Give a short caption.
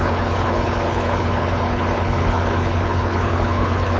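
The head end power unit of NJ Transit GP40PH-2B locomotive 4219 running, the set that supplies electric power to the whole train: a steady low drone with several steady higher tones above it.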